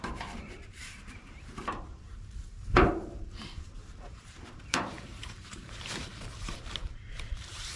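Handling noises as a truck bed tent's strap and buckle are fastened to the side of a pickup: fabric rustling with scattered clicks and knocks, one louder knock about three seconds in.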